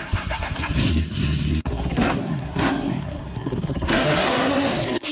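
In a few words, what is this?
engine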